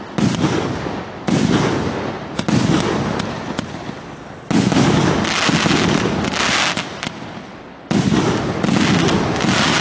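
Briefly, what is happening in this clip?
A 1.5-inch, 81-shot consumer firework cake firing in rapid succession.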